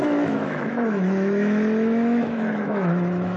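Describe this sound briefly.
Rally car engines revving hard, the pitch climbing through the gears and dropping back on each shift or lift, several times over.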